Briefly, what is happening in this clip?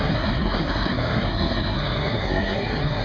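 Steady wind buffeting the microphone from a moving train, over the train's running rumble.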